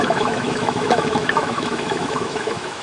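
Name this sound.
air bubbles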